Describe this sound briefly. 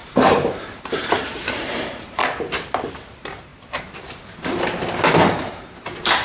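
Irregular clicks, knocks and rustling of hands handling small parts against the plastic housing of a Husqvarna 125B leaf blower on a workbench.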